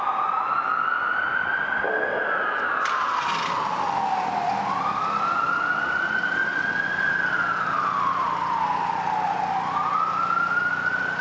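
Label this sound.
siren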